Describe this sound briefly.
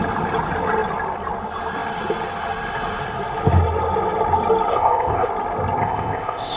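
Scuba diver breathing through a regulator underwater.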